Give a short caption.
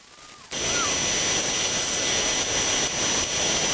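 Wood lathe running with a mallee burl bowl spinning and a turning tool cutting it, a steady noise with a high whine.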